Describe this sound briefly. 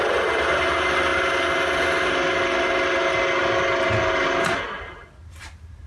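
A milling machine's spindle motor running with a steady whine of several tones while drilling a handle held in the vise.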